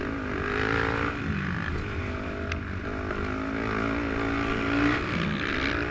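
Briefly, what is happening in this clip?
450 production-class racing quad's single-cylinder four-stroke engine revving hard and falling off again and again as the rider shifts and works the throttle through the track, with a low rumble of wind underneath.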